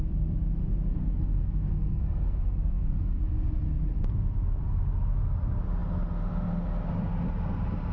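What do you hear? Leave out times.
1967 Ford Mustang fastback's engine droning steadily at highway cruising speed, heard from inside the cabin over heavy road and wind noise.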